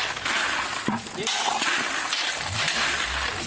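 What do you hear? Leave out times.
Steel shovels scraping into a pile of loose crushed gravel.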